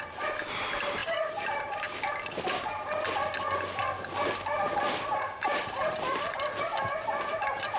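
A pack of beagles baying continuously on a rabbit's track, several voices overlapping, with brush rustling close by.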